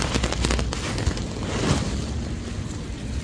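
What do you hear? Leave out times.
Wind noise with rustling.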